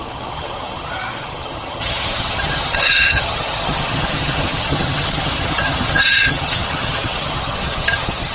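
Liquid boiling and hissing in a steaming metal pot over a fire, with a metal spoon clinking against the pot with a short ringing note, once, then again, then twice in quick succession near the end.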